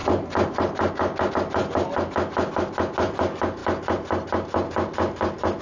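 A chef's knife finely shredding cabbage on a plastic cutting board: the blade chops through the leaves and knocks the board in a steady, even rhythm of about four strokes a second.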